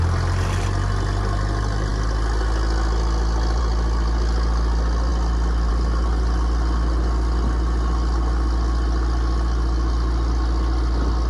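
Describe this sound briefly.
Small bottom-trawl fishing boat's engine running, with scattered knocks and clanks on deck.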